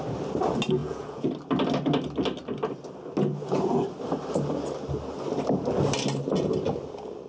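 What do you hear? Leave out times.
Irregular knocking, clicking and metallic rattling as a loose toilet seat and its mounting hardware are worked at by hand.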